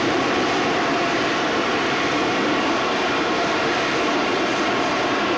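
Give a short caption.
AV-8B Harrier II jump jet hovering on its vectored thrust: its turbofan runs at high power with a steady rush and a faint whine over it, unchanging throughout.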